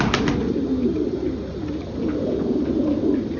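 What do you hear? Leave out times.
Several fancy pigeons cooing continuously, with a few brief bursts of rapid clatter.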